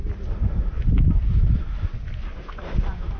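Wind rumbling on the microphone of a camera carried on foot, with irregular thudding footsteps on a dirt path.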